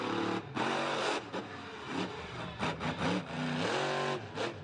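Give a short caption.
Monster truck engine revving hard again and again, its pitch surging up and falling back with sharp drops in level between blasts.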